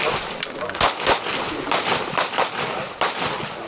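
Pistol shots on an open range, about seven at irregular spacing, the loudest a quick pair about a second in.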